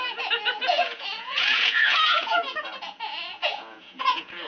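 A baby laughing in repeated bursts of giggles, loudest about two seconds in.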